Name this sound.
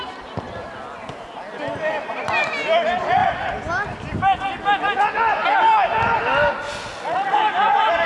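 football players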